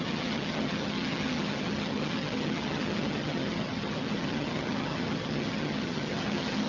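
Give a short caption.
Motorcycle engine humming steadily at cruising speed under the rush of wind over the bike.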